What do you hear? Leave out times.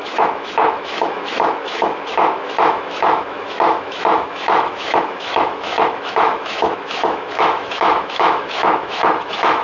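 Knife shredding a head of green cabbage on a wooden cutting board.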